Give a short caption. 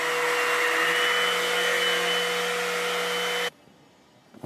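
A track saw cutting a sheet of tempered hardboard.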